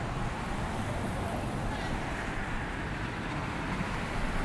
Downtown, Baltimore, MD, USA - City Unrest
Field recording taken outside of the Clarence M. Mitchell Jr. Courthouse which is often subject to protest and news coverage. In the evening around 6pm, an older woman dressed in church attire demands justice at the street corner of E Lexington st and St Paul, She is soon accompanied by other who quietly chant behind her.